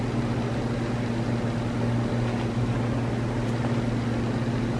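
Steady low hum over a faint even hiss: room tone.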